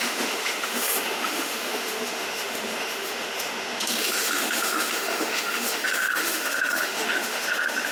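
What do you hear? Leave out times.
Distilled spirit poured from glass gallon jugs into a stainless steel still boiler: a quiet, steady splashing of liquid into the pot.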